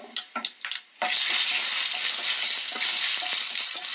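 Dried red chillies and mustard seeds frying in hot coconut oil, the tempering stage of the dish. A few scattered crackles, then about a second in a loud, steady sizzle starts suddenly as a wooden spatula stirs them through the oil.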